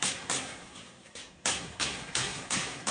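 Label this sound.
hammer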